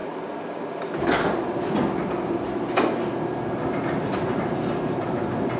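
Electric garage door opener starting about a second in and raising a sectional garage door: steady running of the opener and the door rolling up its tracks, with a sharp clack as it starts and another about three seconds in. No bang is heard, which is the sign that the door's earlier banging has been fixed.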